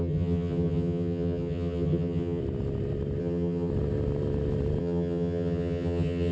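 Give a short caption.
Yamaha XJ motorcycle engine heard from the rider's helmet, under heavy wind noise and the rumble of other bikes nearby.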